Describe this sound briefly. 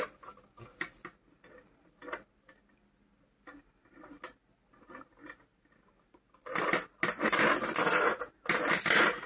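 Metal kiss-lock purse frame clinking and rattling as it is handled while yarn is stitched through its holes: a few light clicks.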